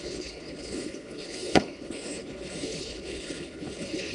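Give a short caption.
Narrow-gauge steam locomotive 762.209 venting steam with a steady hiss, with a few sharp knocks.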